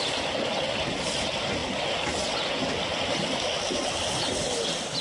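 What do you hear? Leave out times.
Steady rush of flowing water, with a few faint bird chirps.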